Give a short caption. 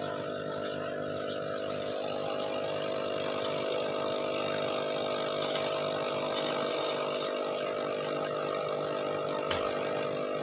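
Aquarium air pump humming steadily, with a faint hiss of bubbles from the air line.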